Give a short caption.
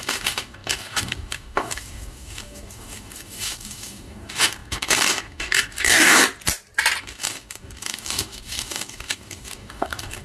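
Plastic raffia string crinkling and rustling as it is pulled, stretched and tied around a potted plant.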